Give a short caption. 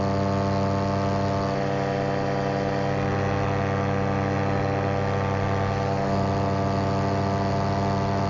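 Paramotor engine and propeller running steadily in flight.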